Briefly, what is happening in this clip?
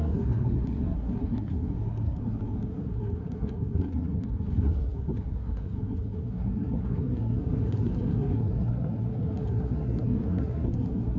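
Inside an MCI D4505 motor coach under way: the Cummins ISX12 diesel's steady drone mixed with road rumble, its engine tones shifting slightly in pitch now and then.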